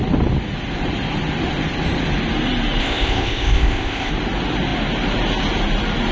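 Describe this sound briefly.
Wind buffeting the microphone over the steady rumble of a double-decker bus driving along the road.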